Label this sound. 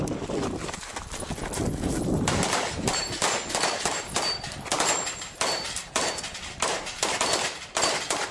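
pistol gunfire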